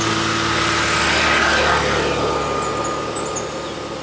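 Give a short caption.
A motor vehicle drives past.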